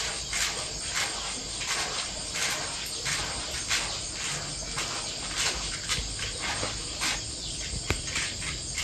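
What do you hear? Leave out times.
Domestic chickens calling.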